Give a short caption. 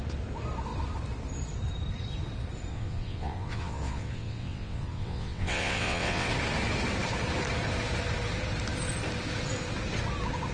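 Outdoor background noise with a low rumble and a few faint bird chirps.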